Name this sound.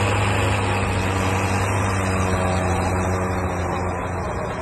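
tractor engine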